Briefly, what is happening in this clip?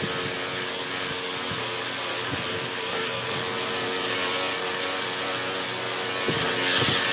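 Hand-held electric grinder motor running steadily, its wire brush wheel and sanding disc scouring and sanding rough weathered wood with a loud scratchy hiss that swells as the tool bites.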